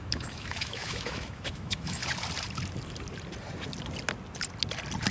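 A hooked bass splashing at the surface beside the boat as it is reeled in: scattered short splashes over a steady low rumble of wind and water.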